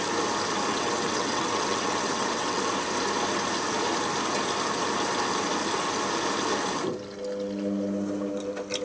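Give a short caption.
Hoover Optima OPH714D washing machine in its pre-wash.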